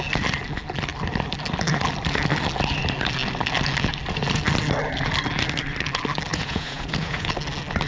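Close handling noise from a tree climber: gloved hands and body rubbing on rope and bark, with many rapid, irregular clicks and knocks over a steady low hum.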